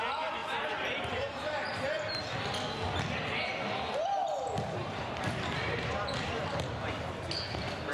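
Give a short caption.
Team handball game play on a hardwood gym floor: a ball bouncing, sneakers squeaking in short high chirps, and indistinct shouting from the players, all echoing in a large hall.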